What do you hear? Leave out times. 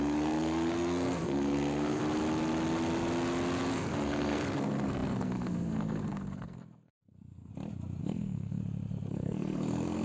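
Bajaj Rouser NS 200's single-cylinder engine revving hard through the gears. Its pitch climbs and drops at each shift.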